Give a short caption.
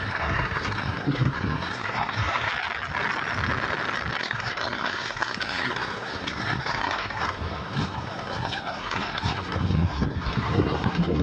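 Gusty wind buffeting the phone's microphone in irregular low thumps, over a steady rushing noise of wind.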